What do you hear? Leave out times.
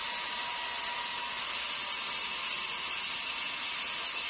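Sawmill saw running steadily while cutting meranti timber: an even, continuous hiss with a faint steady whine.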